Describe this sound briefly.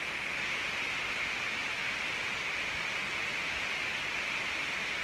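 Steady, even hiss of background noise with nothing else standing out.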